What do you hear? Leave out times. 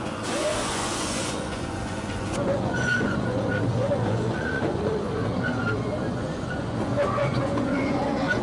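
Voices and chatter of people on amusement-park rides.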